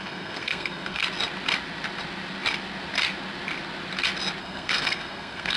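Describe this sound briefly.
Irregular light clicks and taps of plastic Lego bricks being handled, over a faint steady low hum.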